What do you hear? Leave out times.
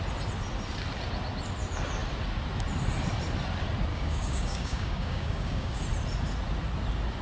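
Soviet-built M62-type diesel locomotive approaching slowly over points, its engine a steady low rumble.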